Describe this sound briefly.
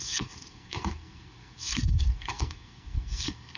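Pokémon trading cards being flipped through one at a time in the hands: quiet, irregular light clicks and slides of card against card, with a few soft low handling thumps.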